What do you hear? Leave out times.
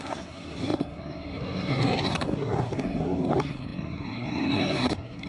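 Demolition of a brick wall: hammer blows on brick and concrete, with bricks breaking away and rubble falling, in a run of sharp knocks.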